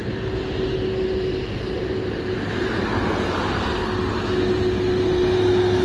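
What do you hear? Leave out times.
Heavy diesel trucks running and pulling away along a road, a deep engine drone that changes abruptly a few times.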